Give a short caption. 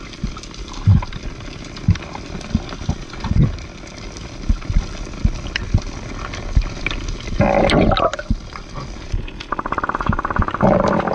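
Water sloshing and gurgling around the camera, with many irregular low knocks and thumps.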